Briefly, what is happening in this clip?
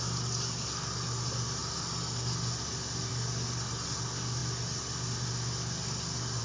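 Water running steadily from a tap into a bathroom sink as a rabbit is washed, with a steady low hum underneath.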